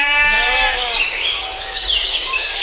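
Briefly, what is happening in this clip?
Several sheep bleating over and over, deep and high calls overlapping, with a busy high chirping above them.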